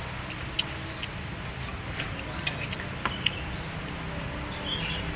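Metal spoon and fork clinking lightly against a ceramic soup bowl a few times, over a steady low background rumble.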